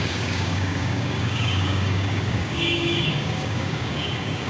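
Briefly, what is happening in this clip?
Street traffic running steadily.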